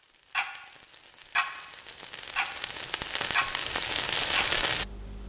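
Sound-design effects: a ringing, bell-like strike about once a second, each fainter than the last, under a crackling hiss that swells steadily. The hiss cuts off suddenly about four and a half seconds in, leaving a steady low hum.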